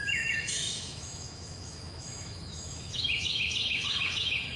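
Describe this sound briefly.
Birds singing.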